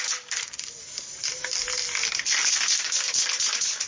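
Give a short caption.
Aerosol spray paint can hissing in repeated bursts, broken by many short pauses as the nozzle is released and pressed again. A rattle, typical of the can's mixing ball when it is shaken, comes through at times.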